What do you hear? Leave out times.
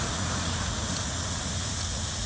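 Outdoor woodland ambience: a steady high insect hum.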